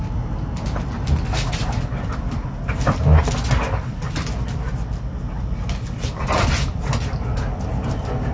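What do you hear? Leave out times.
A black Labradoodle and a German Shepherd play-fighting: mouthing and scuffling with panting and short, irregular sharp noises.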